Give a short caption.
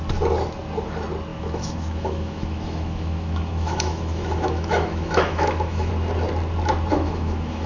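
Hand tools and loose metal parts clinking and knocking against the steel swing-axle spring plate and brake parts of a VW rear suspension.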